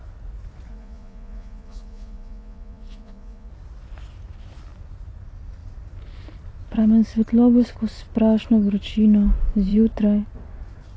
poems garden, Via Pasquale Besenghi, Trieste, Italy - reading poem